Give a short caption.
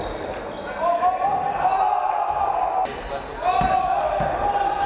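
Sounds of a basketball game in a large, echoing gym: players' voices calling and the ball bouncing on the wooden floor.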